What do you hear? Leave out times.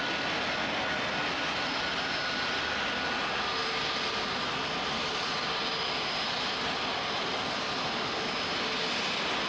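Boeing 777-300ER's twin GE90-115B turbofan engines running as the airliner comes in low and lands.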